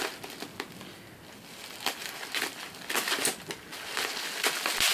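Bubble wrap around a gift crinkling and crackling as it is slowly unwrapped, with scattered sharp crackles and one louder snap about four and a half seconds in.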